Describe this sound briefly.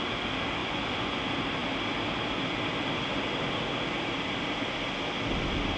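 Automatic car wash machinery working over the car, heard from inside the cabin.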